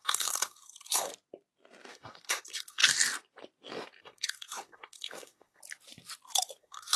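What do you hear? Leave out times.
Close-miked crunching and chewing of thin, crispy yam chips: sharp crackling bites come in irregular clusters, with quieter chewing in between.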